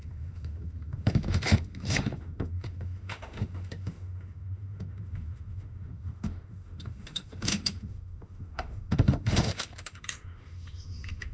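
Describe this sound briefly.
Metal clicks, knocks and light rattles of the aluminium arms and brackets of a Thule Elite G2 motorhome bike rack as they are handled and seated on the rear-wall rail: scattered sharp knocks.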